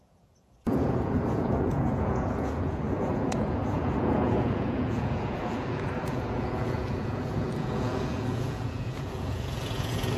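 Outdoor city street ambience: a steady rumble that starts abruptly about half a second in.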